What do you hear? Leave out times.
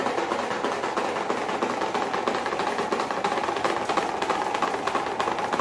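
Electric desk fan fitted with two large paddle blades running fast, with a loud, continuous mechanical rattle and clatter as the whole fan shakes and wobbles on its base.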